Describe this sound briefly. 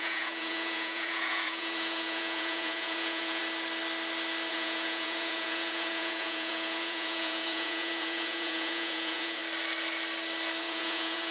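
Belt sander running steadily with a constant motor hum while a stainless steel knife blank is ground against the sanding belt to shape its profile.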